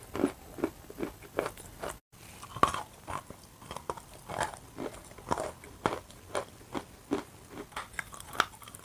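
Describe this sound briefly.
Close-miked biting and chewing of a sawn chalk bar: a rapid, uneven run of dry crunches, coming thickest in a few bursts.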